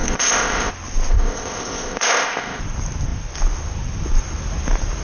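Bottle rockets bursting: about four sharp pops, two close together at the start, one about two seconds in and one near the end.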